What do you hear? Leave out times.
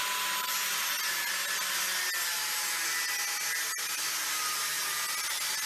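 Abrasive cut-off saw grinding through rectangular steel tube, its motor running with a steady high whine under the grinding.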